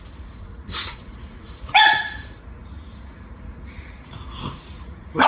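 A pug barks once, sharp and short, about two seconds in, at a rubber chicken toy. Softer huffs come about a second in and again near the end.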